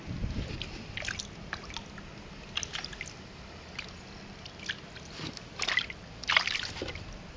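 Shallow stream water running over rounded stones, a quiet steady trickle broken by irregular small splashes and sloshes, the loudest of them near the end.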